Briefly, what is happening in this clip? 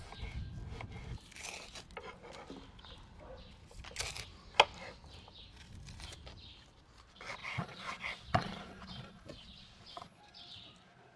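Kitchen knife slicing carrots on a wooden cutting board.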